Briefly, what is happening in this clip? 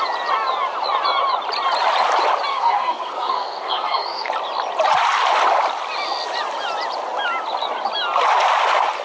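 A crowd of birds calling over one another without a break.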